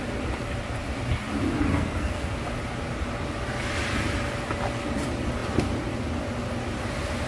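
Steady low mechanical hum with a faint steady tone, swelling briefly with a hiss about halfway through.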